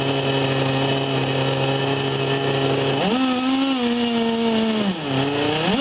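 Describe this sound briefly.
Webra 61 two-stroke glow engine driving a RamTec ducted fan, running hard with a high-pitched scream.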